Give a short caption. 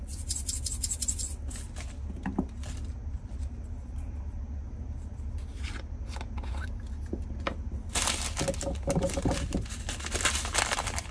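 Crinkling plastic zip bags of diamond-painting drills, with light clicks and rattles from small plastic bead bottles being handled as the drills are transferred into them.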